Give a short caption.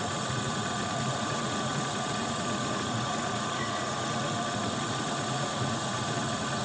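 Single-screw fish and pet feed extruder running: a loud, steady machine drone with a constant high whine over a broad hiss.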